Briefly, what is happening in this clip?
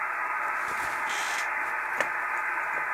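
ICOM IC-730S transceiver's receiver hiss from its speaker: steady band noise with the high end cut off, as the radio is tuned for a signal.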